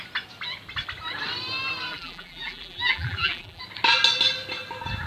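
Birds calling over and over: a series of high, pitched calls that rise and fall in short arcs, loudest about three and a half seconds in, with a few short clicks between them.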